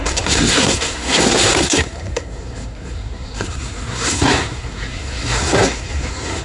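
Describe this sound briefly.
Intermittent rustling and handling noises with a few short knocks and clicks, over a faint low hum.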